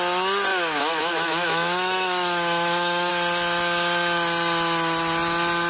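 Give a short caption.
Large chainsaw at full throttle ripping lengthwise through a cedar log.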